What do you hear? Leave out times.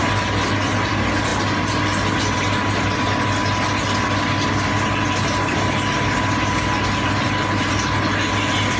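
Aquarium air stone bubbling steadily, with many tiny bubble ticks over a steady low hum and a thin high tone.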